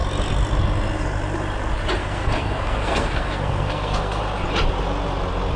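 Kubota M6040 tractor's diesel engine running under load as it pulls a loaded trailer through mud, with a few sharp knocks scattered through it.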